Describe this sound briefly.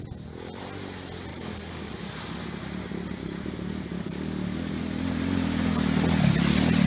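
Off-road go-kart's engine approaching and growing steadily louder as the kart ploughs through a muddy water puddle, with water splashing from its wheels.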